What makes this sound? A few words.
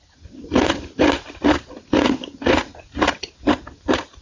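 chewing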